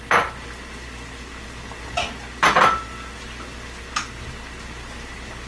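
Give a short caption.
A few sharp clinks and knocks of dishes and utensils being handled.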